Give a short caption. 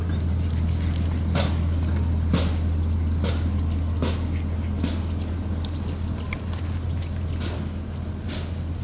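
Scattered light clicks and crunches of dogs' paws on gravel, over a steady low hum.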